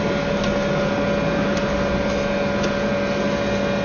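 Steady faint hum with an even hiss and a few very faint ticks, heard inside a parked car's cabin; no speech.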